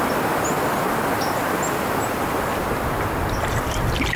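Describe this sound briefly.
Steady outdoor hiss of moving air or water with faint high chirps.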